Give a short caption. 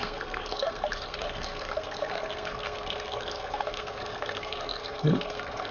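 Small hang-on-back aquarium filter returning a steady trickle of water into a plastic tub.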